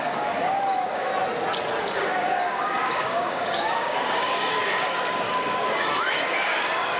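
Basketball being dribbled on a hardwood court amid steady crowd noise and shouting voices; one voice holds a long call a little past the middle.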